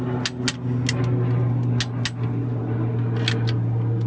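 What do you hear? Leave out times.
Hand tools clinking and clicking on the cylinder head of a Detroit Diesel Series 60: a ratchet and socket working bolts among the rocker assemblies, with many sharp metallic ticks.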